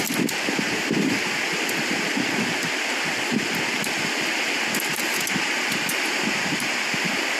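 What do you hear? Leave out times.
Steady rushing of a stream flowing over rocks, with scattered light clicks and a few soft knocks over it.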